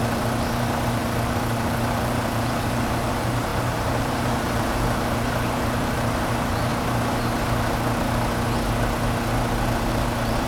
Osaka, Shitennoji Temple, Gokuraku-jodo Garden - water pump
a water pump chugging away in the peaceful Gokuraku-jodo Garden. Birds trying to break through with their chirps.
31 March, ~12:00